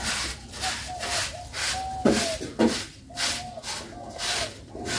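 Jharu broom sweeping the ground in quick, even strokes, about two a second, each a brushy swish.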